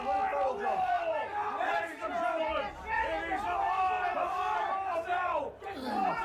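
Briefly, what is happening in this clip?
Crowd of spectators yelling and shouting over one another.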